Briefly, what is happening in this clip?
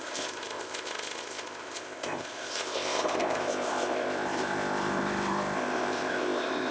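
A 4x4's engine heard from inside the cab while it drives over soft sand dunes. The engine note swells and its pitch rises and falls.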